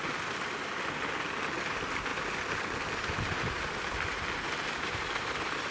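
Wind on the microphone: a steady rushing hiss, with irregular low buffeting gusts from about one and a half seconds in.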